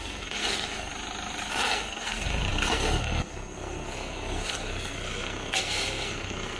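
Tractor engine idling with a steady low hum that swells for about a second midway, while a hoe chops and scrapes into wet sand, with a sharp strike near the end.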